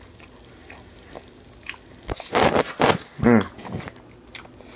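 Someone bites into a crunchy cherry taquito: two loud crunches about two and a half and three seconds in, then a short hum. Small clicks and rustles come before the bites.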